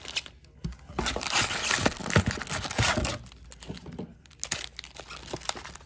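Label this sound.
card packs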